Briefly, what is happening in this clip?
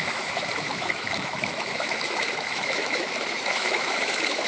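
Small waves lapping and sloshing at the water's edge.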